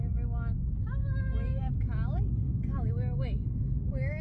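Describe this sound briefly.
Steady low rumble of a car's engine and road noise heard from inside the cabin while driving. Over it, a woman's voice comes in long, drawn-out, wavering notes without clear words.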